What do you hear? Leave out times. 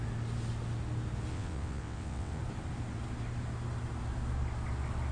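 Road traffic on a two-lane highway: a steady low engine-and-tyre hum.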